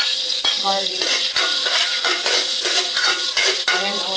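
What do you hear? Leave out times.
Vegetables sizzling in hot oil in a stainless-steel wok, with a metal spatula scraping and clinking against the pan as they are stirred.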